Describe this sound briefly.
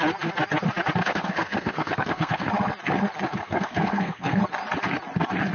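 Electric immersion blender puréeing boiled carrot chunks in a metal saucepan.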